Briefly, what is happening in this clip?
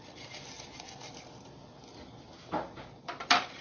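Sharp metal clinks and knocks on a metal cooking pot, four or so in quick succession.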